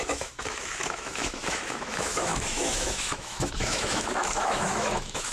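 Handling of packaging: a cardboard shipping box being opened and a white plastic bubble mailer pulled out of it, with continuous crinkling and rustling made up of many short crackles.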